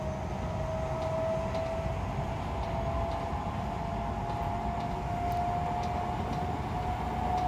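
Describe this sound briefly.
Tokyo Metro 10000 series train running, heard inside the passenger car: the Mitsubishi IGBT-VVVF inverter and traction motors give a steady whine that rises slowly in pitch as the train gathers speed.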